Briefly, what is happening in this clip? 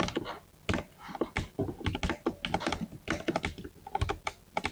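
Typing on a 60% mechanical keyboard with lubed silver linear switches: fast, continuous runs of keystrokes, broken by several short pauses.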